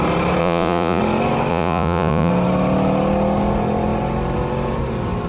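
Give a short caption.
Ford Shelby GT350's 5.2-litre flat-plane-crank V8 accelerating hard, heard from inside the cabin.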